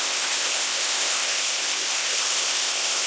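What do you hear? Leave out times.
A creek waterfall pouring down beneath a railway trestle: a steady rush of falling water.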